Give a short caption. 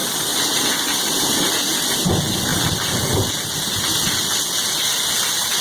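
Heavy rain mixed with small hail falling steadily on the yard and porch, a constant hiss.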